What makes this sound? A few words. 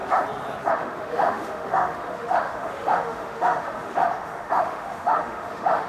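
dog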